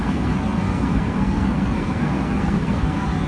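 Steady low background rumble with a faint hiss and no clear events.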